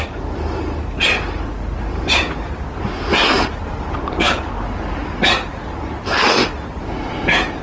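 A man's sharp, forceful breaths out, about one a second, in time with exercise reps. Two of them, about three and six seconds in, are longer and louder.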